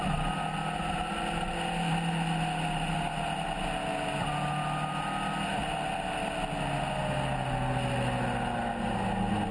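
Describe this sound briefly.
Motorcycle engine running at road speed under the rush of wind, its note rising and falling gently.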